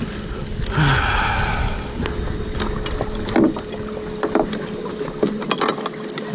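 Minn Kota tilt-tiller trolling motor and its aluminium bow mount being handled: a rush of noise lasting about a second, then a series of sharp clicks and knocks from the mount, loudest near the end.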